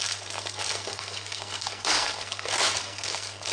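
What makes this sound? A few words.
plastic bag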